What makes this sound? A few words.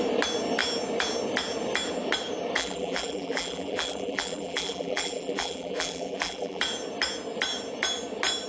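hammer and anvil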